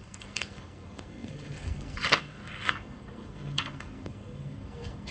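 Scattered light crinkling and clicking of newspaper masking and masking tape being handled, the loudest about two seconds in, over a faint steady hum.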